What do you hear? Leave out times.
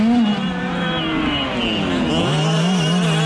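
Fifth-scale HPI 5T RC truck's two-stroke gas engine running hard, heard onboard, its pitch rising and falling as the throttle is blipped.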